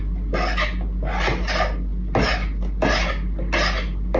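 Hand whisk drawn slowly through cake batter in a mixing bowl, gently folding in beaten egg whites: a run of soft rasping strokes, about one and a half a second.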